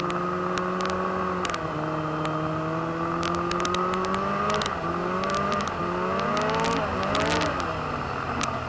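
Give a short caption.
Snowmobile engine running under way, its pitch rising and falling again and again as the throttle is worked.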